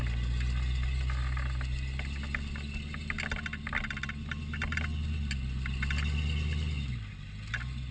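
4x4 engine running at steady low revs while crawling up a rocky trail, with scattered clicks and scrapes of rock under the tyres. Near the end the engine eases off to a lower, quieter note.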